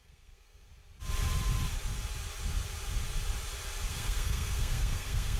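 Sylph Turbo hair dryer switched on about a second in, then running with a loud, steady rush of air and a faint high whine.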